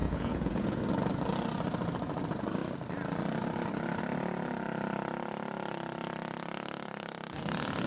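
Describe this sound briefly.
Small minibike engine running as a rider goes by on the street, its pitch shifting as it passes.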